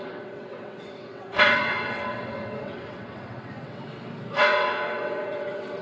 At the Parroquia De San Andrés in the evening. The sound of the hour bells.
international city sounds - topographic field recordings and social ambiences